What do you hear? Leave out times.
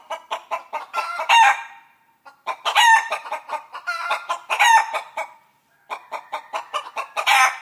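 Chicken clucking in fast runs of short clucks, each run ending in a loud, longer squawk, repeated over and over.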